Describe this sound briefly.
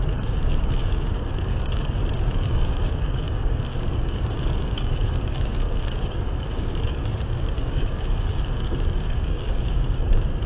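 Steady road and tyre noise heard inside a car driving on a wet highway in the rain.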